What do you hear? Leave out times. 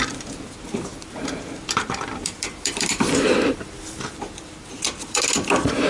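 Hand ratchet with a long socket and extension clicking in short runs as it turns a nut off the sump guard bracket stud.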